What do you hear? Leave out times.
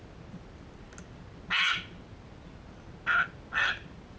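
Sulphur-crested cockatoos.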